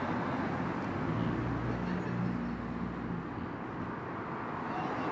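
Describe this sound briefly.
Steady road traffic noise from cars passing on the adjacent street, swelling and easing as vehicles go by.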